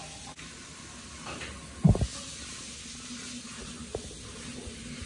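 Steady background hiss with one short, loud, low thump about two seconds in.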